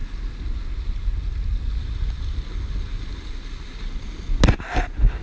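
Wind rumbling steadily on the microphone over waves washing against the jetty rocks, with two sharp knocks in quick succession near the end.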